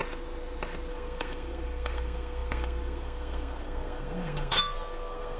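ESAB Fabricator ET 410iP TIG welder in spot mode, firing short arc pulses at up to 400 amps: a sharp crackling click at each high-frequency arc start, about every half second, over a steady electrical hum. Near the end comes one louder crack followed by a thin whine lasting about a second.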